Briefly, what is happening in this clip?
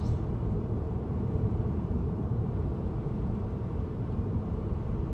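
Road and engine noise heard from inside a moving car.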